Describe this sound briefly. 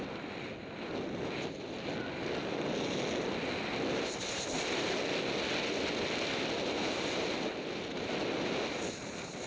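Wind rushing over a helmet camera's microphone, with the hiss of skis running fast through deep powder snow.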